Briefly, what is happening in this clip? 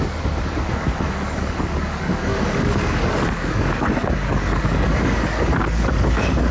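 Heavy wind buffeting the microphone on the roof of a moving Isuzu Elf minibus, over the rumble of the minibus and its tyres on the road.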